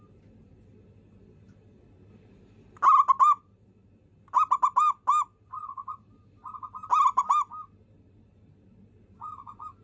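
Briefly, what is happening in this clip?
Zebra dove (perkutut) cooing.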